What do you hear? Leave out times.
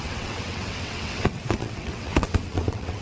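Fireworks display going off.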